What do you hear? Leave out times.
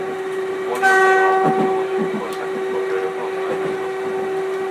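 Chikuho Electric Railroad 3000-series tram running, heard from inside the car.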